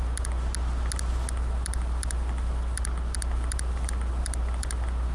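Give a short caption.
Computer mouse buttons clicking irregularly, in single clicks and quick double clicks, over a steady low hum.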